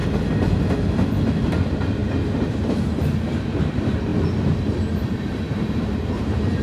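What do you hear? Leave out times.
Freight train cars rolling past at trackside: steel wheels clattering and clacking over the rails in a continuous rumble as tank cars, covered hoppers and gondolas go by. Late on, a single sharp click comes with a brief drop in level before the clatter builds again.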